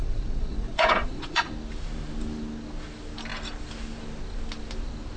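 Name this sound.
clink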